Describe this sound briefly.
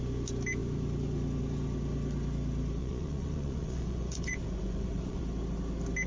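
Idling car engine heard inside the cabin of the stationary car: a steady low hum with a few faint, scattered clicks.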